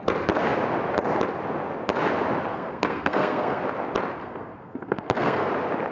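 A 100-shot multi-shot firework cake firing its shells in sequence: about ten sharp bangs at uneven intervals of roughly a third of a second to a second, over a steady hiss between them.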